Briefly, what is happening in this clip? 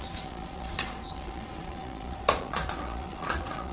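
Spatula clinking and scraping against a cooking pot while chili peppers and pork are stir-fried.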